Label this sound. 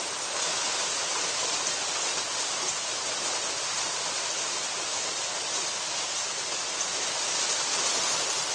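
ambient noise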